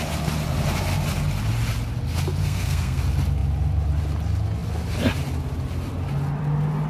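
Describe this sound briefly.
Plastic trash bags rustling and crinkling as they are handled.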